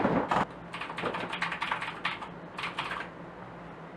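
Rustling shuffle of someone settling into a desk chair, then a quick burst of typing on a computer keyboard that stops a little after three seconds in.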